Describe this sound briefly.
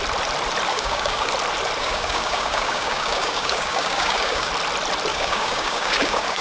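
Shallow stream running over rocks, a steady rush of water, with a few short clicks.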